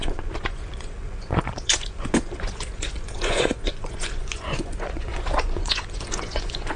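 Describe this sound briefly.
Close-miked slurping and chewing of saucy instant noodles eaten with chopsticks: a constant, irregular run of wet slurps, smacks and small mouth clicks.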